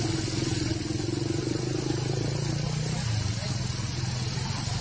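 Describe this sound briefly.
A motor vehicle engine running steadily.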